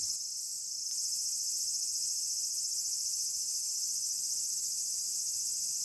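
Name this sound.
insects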